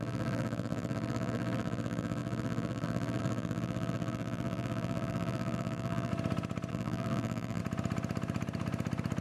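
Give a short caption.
Two-wheel hand tractor's single-cylinder diesel engine running steadily under load as it pulls a puddling implement on cage wheels through flooded paddy mud.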